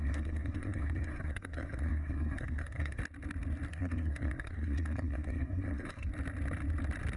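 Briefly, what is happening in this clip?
Steady, loud rumble of a Pivot Mach 5.7 Carbon mountain bike rolling over a dirt trail, the vibration carried through a seat-post-mounted action camera, with wind buffeting the microphone.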